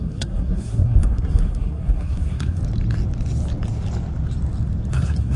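Low rumbling noise on the microphone, with scattered light clicks and scrapes of handling.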